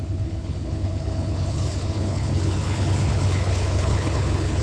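CSX freight train's diesel locomotives passing close by: a steady low engine drone under a rumble of steel wheels on the rails, growing louder as the lead units go past.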